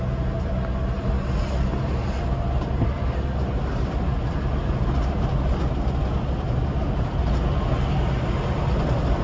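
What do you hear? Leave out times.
Scania K360IB coach under way on the road: steady engine drone and road rumble.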